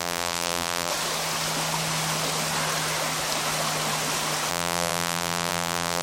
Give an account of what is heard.
Soundscapes > Nature
Distant Waves on Beach
Distant ocean waves on the beach. Recorded on the Isle of Man, Glen Maye Beach. Recorded with Rode NTG5, Tascam DR40.
ocean, sea, beach, waves, coast, shore